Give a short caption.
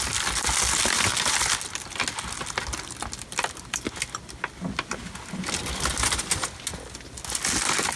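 Plastic wrap on a cardboard parcel crinkling and rustling in irregular bursts as it is handled.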